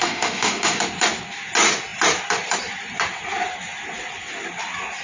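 Steel ladle clinking against a steel pot while stirring kadhi: a run of quick metallic knocks, the loudest near the middle, ending about three seconds in.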